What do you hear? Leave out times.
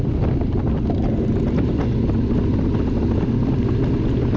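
Harley-Davidson motorcycle's V-twin engine running steadily at cruising speed, with wind rushing over the bike-mounted microphone.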